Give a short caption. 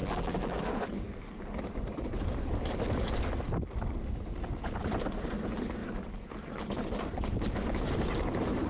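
Wind buffeting an action camera's microphone on a mountain bike riding fast down a dirt trail, with steady tyre rumble and frequent knocks and rattles as the bike goes over bumps.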